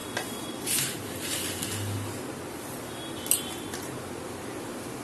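A few light clicks and soft clinks of kitchen utensils and containers being handled, with a short rustling swish about a second in and a single ringing clink about three and a half seconds in.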